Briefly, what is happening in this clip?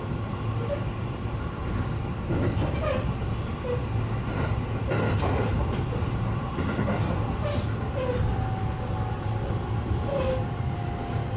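Running noise heard inside a JR East E531 series electric commuter train car: a steady rumble from wheels and motors, with faint tones and the irregular clack of wheels passing over rail joints.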